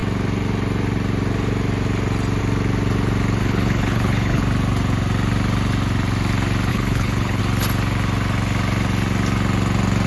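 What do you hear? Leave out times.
Wado SX1392 tracked snow blower running steadily while clearing a path.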